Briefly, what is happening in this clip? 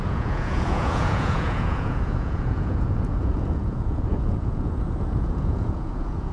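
Steady wind buffeting a handlebar-mounted camera's microphone on a moving bicycle, a heavy low rumble mixed with tyre noise on asphalt.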